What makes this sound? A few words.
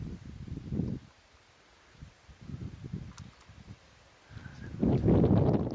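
whispering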